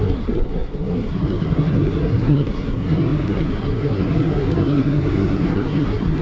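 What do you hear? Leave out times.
Claas Lexion combine harvester working in wheat: a loud, steady drone from its engine and threshing gear.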